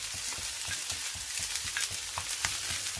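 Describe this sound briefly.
Rice with onion and peppers sizzling in a frying pan as it is stirred: a steady frying hiss with a few sharper knocks of the utensil against the pan.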